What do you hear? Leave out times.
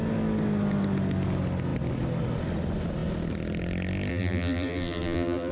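Supermoto motorcycle engine revving hard and easing off over and over, its pitch climbing under acceleration and falling away under braking and downshifts.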